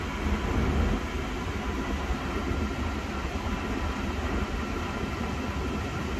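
Steady rush of the air-conditioning blower pushing cold air through the dash vents, over the low rumble of the Mercedes-Benz 560SEL's V8 idling, heard inside the car's cabin. The A/C is running at idle on a freshly recharged R134a system.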